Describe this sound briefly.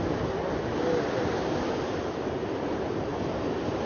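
Rough sea surf breaking and washing over rocks close by, a continuous rushing wash that swells louder a few times as waves break, with wind buffeting the microphone.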